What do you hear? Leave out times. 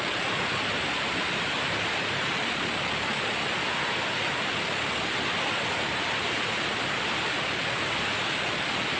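Steady, loud rushing noise of wind and water spray from a small open motorboat running at high speed, with no engine note standing out.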